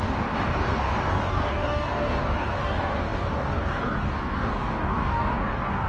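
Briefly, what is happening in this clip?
Distant diesel locomotives droning steadily as a train approaches down the line.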